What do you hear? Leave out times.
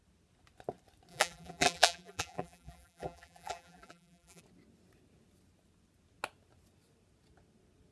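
A plastic stirrer knocking and scraping against the sides of a plastic cup while stirring sticky slime.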